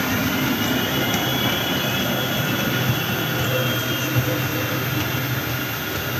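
Märklin HO model railway layout in operation: a steady rumble of model trains running on the track, with a faint high motor whine that rises in pitch and then holds.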